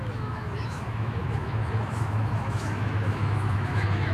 Soundscapes > Urban
Almazora Park
Children playing in a park in Almazora, Castellòn in the afternoon surrounded by nature.